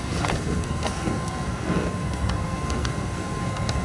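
Meeting-room background noise: a steady low rumble with a thin steady tone from the sound system, and a few scattered clicks and knocks, one sharper click about half a second in.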